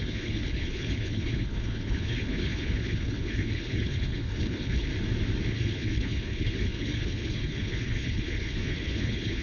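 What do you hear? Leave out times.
Steady rush of wind on the microphone over the drone of a SYM GTS 250 scooter's single-cylinder engine, cruising at constant road speed.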